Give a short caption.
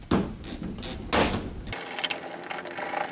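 Knocks and clunks of plastic plumbing fittings and hose clamps being handled against an aluminium livewell.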